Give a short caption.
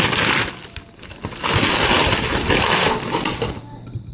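Baking paper crinkling and rustling in a run of bursts with short breaks as it is handled and peeled away from a crisp roasted-vermicelli kunafeh.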